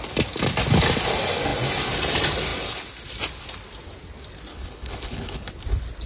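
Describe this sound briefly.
African elephant browsing in dry brush: twigs crackling and snapping as its trunk pulls at the branches.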